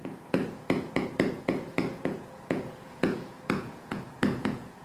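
Chalk knocking against a blackboard in quick, irregular taps, about three or four a second, as words are written out.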